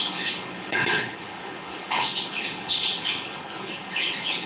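A wooden spoon knocks against a steel cooking pot about a second in, leaving a brief metallic ring, and knocks again more lightly around two seconds in. Birds chirp in the background throughout.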